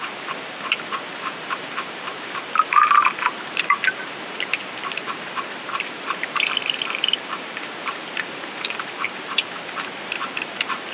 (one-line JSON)
{"title": "SBG, Gorg Negre, Obaga del Pujol - Charco", "date": "2011-07-17 17:55:00", "description": "Actividad en un charco a los pies de la pared de roca.", "latitude": "42.01", "longitude": "2.18", "altitude": "665", "timezone": "Europe/Madrid"}